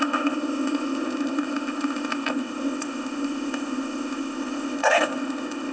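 A steady low electrical hum under faint ticks and clicks as the small metal reversing unit of a model locomotive is handled. A short squeak comes near the end.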